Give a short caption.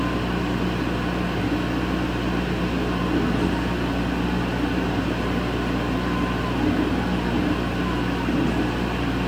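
Laser cutter running while it burns a pattern into cherry wood: a steady mechanical hum, with its air assist blowing at the cutting head.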